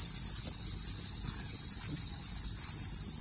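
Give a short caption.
Steady, high-pitched chorus of forest insects, unbroken throughout.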